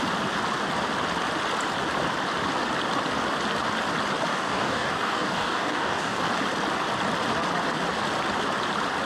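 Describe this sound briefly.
Shallow mountain stream running over rocks, a steady rush of water.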